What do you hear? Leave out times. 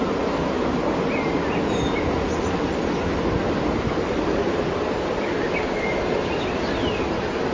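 Steady, even rushing outdoor ambience, with a few short bird chirps scattered through it.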